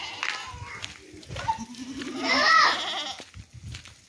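Goat bleating once, loudly, about two and a half seconds in; a short sharp click comes near the start.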